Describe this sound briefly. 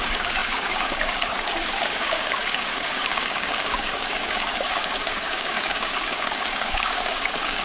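Homemade tabletop rain fountain running: thin streams of water falling from its top ledge onto ribbed cement steps and into the basin, with a steady trickling splash and small droplet ticks.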